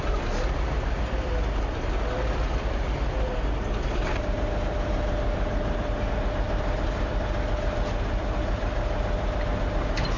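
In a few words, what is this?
tractor engine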